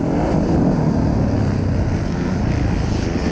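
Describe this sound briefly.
Racing engine running hard at high revs, its pitch rising and falling again and again as it accelerates and backs off.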